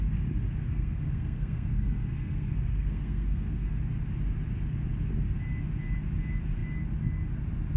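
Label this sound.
ship engine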